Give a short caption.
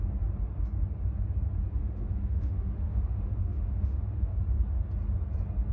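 Coastguard search-and-rescue helicopter hovering over the sea: a steady low rotor and engine rumble.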